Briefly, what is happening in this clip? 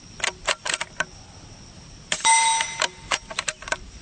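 Suppressed CZ 452 .22 LR bolt-action rifle shooting steel targets.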